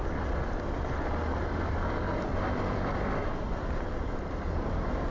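Hero XPulse 200's single-cylinder engine running while the bike is ridden along a rough dirt trail, under a steady rush of wind and tyre noise, swelling a little about two and a half seconds in.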